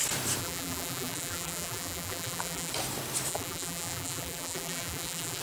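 Cardstock flaps of a paper scrapbook page being handled: a short rustle of paper at the start, then faint room hiss with a few light ticks and taps, the clearest about three seconds in.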